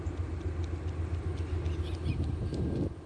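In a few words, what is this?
engine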